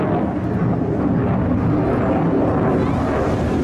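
Distant RAF Eurofighter Typhoon FGR4 with its twin EJ200 turbofans in afterburner during a vertical climb: a steady, low jet noise without clear pitch, dulled by distance.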